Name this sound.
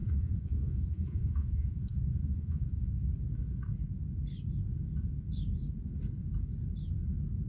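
cricket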